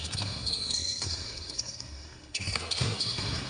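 Basketball game play: sneakers squeaking in short high chirps on a hardwood court, with a basketball thudding off the floor. The squeaks come thickest at the start and again from about two and a half seconds in.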